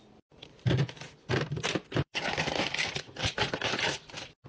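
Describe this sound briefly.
Snacks and drinks being restocked into fridge drawers and clear plastic bins: a quick, irregular run of clicks, taps and knocks as plastic cups, bottles and packets are set down and slid into place, with two short breaks.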